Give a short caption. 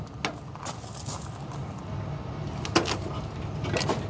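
Irregular metal clicks and clanks from a utility trailer being hitched to a pickup's ball hitch: the tongue jack crank, coupler and safety chains being handled. A steady low rumble sits underneath.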